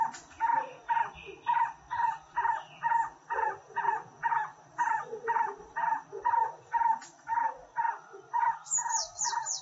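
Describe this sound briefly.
A faint animal call.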